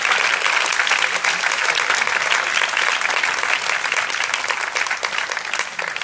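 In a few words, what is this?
audience applause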